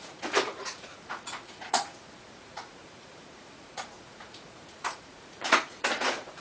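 A series of sharp, irregularly spaced clicks and ticks, some single and some in quick clusters.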